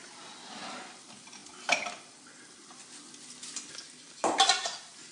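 Oil sizzling steadily as a dough empanada fries in a pan. Over it come brief handling knocks, one about two seconds in and a louder cluster near the end.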